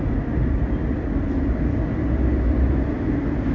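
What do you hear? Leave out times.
Cologne KVB K4000-series Stadtbahn car rolling into an underground station platform with a steady rumble of wheels on rails.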